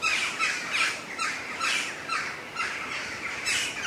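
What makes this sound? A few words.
stirring spoon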